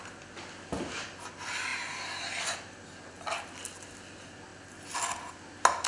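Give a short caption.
A kitchen knife cutting a squid mantle on a wooden chopping board, with wet rubbing and scraping as the pieces are handled.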